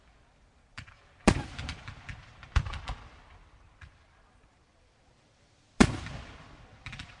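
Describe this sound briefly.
Aerial firework shells bursting: about five loud, sharp bangs, each trailing off in echo, with smaller pops and crackling between them.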